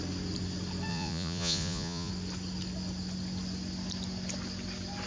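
Forest ambience with a steady low hum, a short pitched animal call about half a second in, and a few sharp high chirps.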